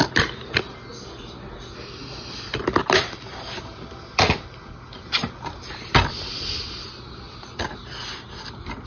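Plastic DVD cases clacking and tapping as they are handled and swapped. There are about seven sharp clicks spread out with gaps between them, the loudest about three seconds in.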